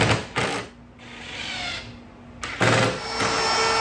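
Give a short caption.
Drill boring pilot holes in wood for screws: a few short bursts.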